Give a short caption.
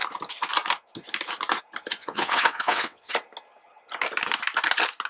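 Clear plastic resealable bag crinkling and rustling in irregular bursts as it is handled and a fabric face mask is slid into it.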